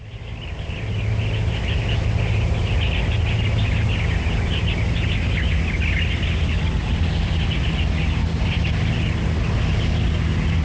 Hsiao Liouciou Island, Pingtung County - Birds singing
at the Heliport, Birds singing, Chicken sounds, Traffic Sound
Zoom H2n MS +XY